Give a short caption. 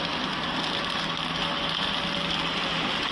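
YX-450A horizontal flow pack wrapping machine running empty, drawing packaging film through without product during a test run: a steady mechanical running noise with a low hum.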